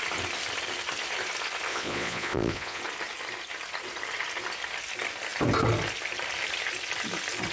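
Batter-coated shrimp deep-frying in a pan of hot oil, a steady sizzle. A sharp knock comes about two and a half seconds in and a louder knock about five and a half seconds in.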